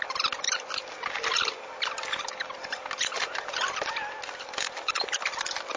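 Irregular metal clicks and light clinks of hand tools working on a coilover suspension mount, with a faint steady hum underneath.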